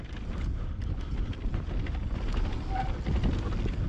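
Mountain bike rolling fast down a dirt singletrack: tyres on the dirt and the bike rattling and clicking over the bumps, under a steady low wind rumble on the camera microphone.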